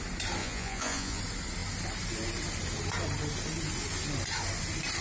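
Potatoes frying in mustard masala in a kadhai, sizzling steadily while being stirred, with a metal spatula clinking and scraping against the pan about five times, the loudest clink about a second in.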